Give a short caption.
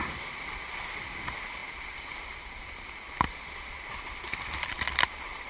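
Rushing whitewater of a flood-swollen river heard from a kayak running the rapids, with paddle-stroke splashes and a few sharp knocks.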